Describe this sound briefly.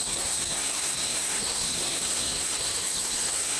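Dremel flex-shaft rotary tool running at high speed with a small round metal burr grinding into pine: a steady high-pitched whine over a hiss.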